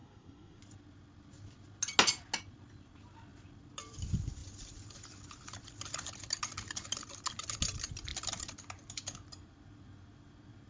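A fork beating eggs and sugar in a glass bowl: quick, rapid clicking of the metal fork against the glass for about five seconds, stopping near the end. A couple of sharp clinks of a metal spoon on the glass come about two seconds in.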